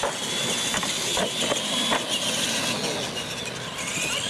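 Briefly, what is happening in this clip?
Radio-controlled monster trucks racing on concrete.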